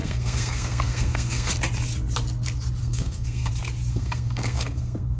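Paper banknotes and a cash envelope being handled: light rustling with scattered soft clicks and taps, over a steady low hum.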